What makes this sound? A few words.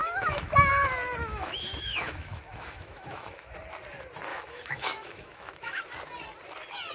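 children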